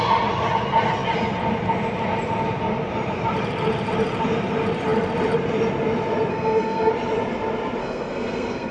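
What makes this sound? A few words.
train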